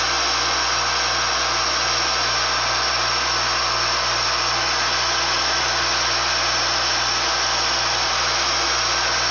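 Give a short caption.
Alexander Model 3A pantograph engraving and milling machine running steadily, its spindle turning a 1/8 inch four-flute carbide end mill as it cuts a pocket in a thin metal plate, with a constant high whine over a low hum.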